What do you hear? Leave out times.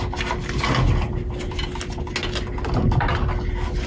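Pliers snipping and stripping thin low-voltage wire: scattered small clicks, snips and scrapes at an uneven pace. A faint steady hum sits underneath.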